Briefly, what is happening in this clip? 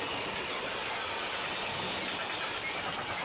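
Škoda class 130 electric locomotive passing with a freight train of flat wagons loaded with coiled steel wire.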